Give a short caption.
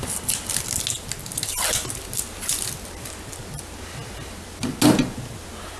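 Parts of a split keyboard's case being handled and fitted together by hand: scattered light clicks, taps and short scrapes.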